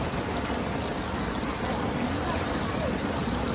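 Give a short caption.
Heavy rain falling steadily onto a flooded street: a constant hiss of drops hitting the standing water.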